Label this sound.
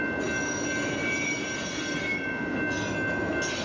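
freight train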